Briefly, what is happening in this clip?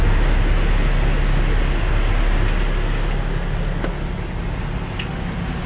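The 2016 Peterbilt 389's 550-horsepower diesel engine idling steadily, heard from inside the cab.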